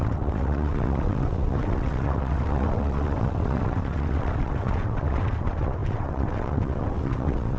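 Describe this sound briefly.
Motorcycle engine running under way, ridden from the saddle.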